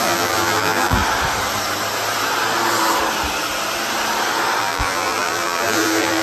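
Upright bagless vacuum cleaner running steadily on carpet, its level rising and falling slightly as it is pushed. Two brief thumps, about half a second in and about four and a half seconds in.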